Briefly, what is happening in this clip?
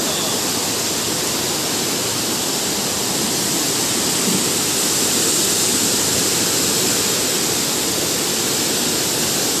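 Floodwater rushing down a dam's open spillway.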